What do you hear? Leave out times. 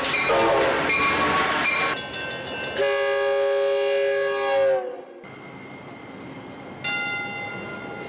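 Diesel passenger train locomotives sounding their multi-chime air horns in a run of separate blasts, with abrupt changes from one to the next.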